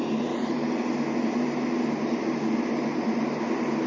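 Steady running drone of a train, with a low hum that pulses about twice a second under a constant mechanical noise.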